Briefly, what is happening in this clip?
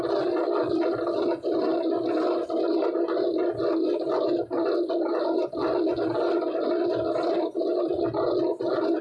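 A steady, rough mechanical drone, like a machine running continuously, with frequent small clicks and knocks over it.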